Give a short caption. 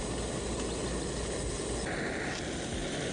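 Outdoor ambience: a steady rushing noise with small birds chirping high above it and a few faint clicks.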